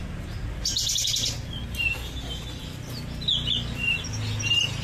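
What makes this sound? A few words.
bush lark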